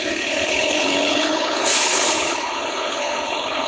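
Mercedes-Benz OF1621 city bus with an automatic gearbox and a Euro 3 diesel engine (no urea) pulling away, its engine note rising. About two seconds in, a short, loud burst of compressed-air hiss comes from the air system. The engine then fades as the bus moves off.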